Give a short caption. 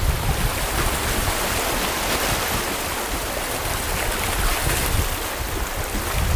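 Water of a small, shallow river rapid rushing steadily over rocks, with wind buffeting the microphone.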